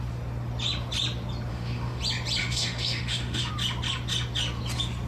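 Songbird chirping: a few quick high notes about half a second in, then a fast run of about a dozen chirps at some five a second, over a steady low hum.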